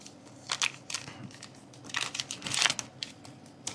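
Crinkly plastic wrapper being crumpled and pulled open by hand: a faint scatter of crackles, loudest a little before the three-second mark.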